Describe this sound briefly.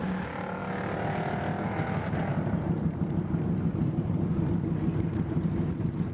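Stock car's engine running laps around a short oval track.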